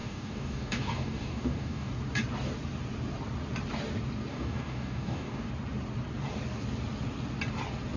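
Commercial gas wok burner running with a steady roar under a wok of spaghetti simmering and sizzling in its cooking liquid. A few sharp clicks come from a utensil knocking the wok as the noodles are stirred.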